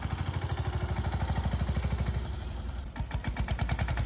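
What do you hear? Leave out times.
Mahindra Yuvraj 215 tractor's single-cylinder diesel engine running hard with a rapid, even knock of firing strokes.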